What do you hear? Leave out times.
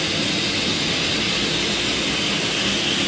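Hot-air seam welding machine running: a steady hiss of hot air from the welding nozzle over a low, even hum as it seals tape along a fabric seam.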